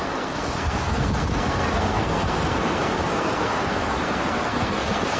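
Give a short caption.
Steady wind buffeting the microphone over the wash of ocean surf breaking along the beach.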